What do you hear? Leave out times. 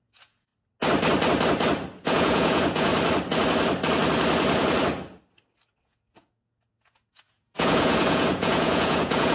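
POF CW39 rifle firing on full auto.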